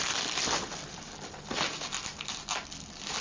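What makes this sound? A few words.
bubble wrap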